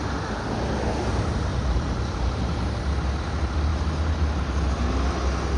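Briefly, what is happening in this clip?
A 2011 New Flyer C40LF CNG city bus, with a Cummins Westport ISL G natural-gas engine, pulling away from a stop.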